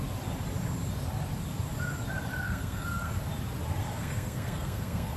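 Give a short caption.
Outdoor nature ambience: a distant rooster crows a few times and small birds give short, scattered chirps, over a steady hiss and low rumble.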